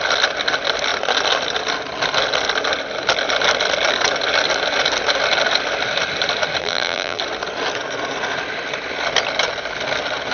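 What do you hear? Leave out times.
Steady vehicle running noise with road rumble and rattles on a descent.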